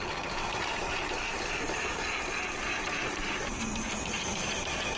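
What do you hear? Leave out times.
Garden-railway locomotive and its skip wagons running along the track: a steady motor hum under rapid, irregular rattling clicks from the wheels on the rails.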